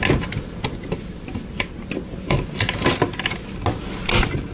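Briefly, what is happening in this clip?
Scattered small clicks and taps of a metal tool and fingers on the plastic reel table and steel spindle of a video tape machine, as the tool works at the small E-clip holding the reel on.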